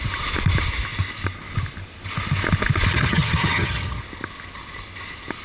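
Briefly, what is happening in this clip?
Skis scraping over hard-packed snow through short turns in moguls.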